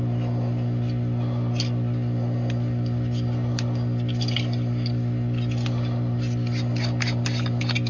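Steady low electrical hum in a workshop, with a few faint clicks and ticks as the plastic CO2 discharger and its brass adapter are handled and screwed together.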